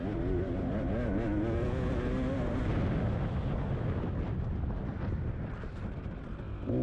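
A racing vehicle's engine revving hard, its pitch rising and falling as the throttle is worked, loudest at the start and again near the end.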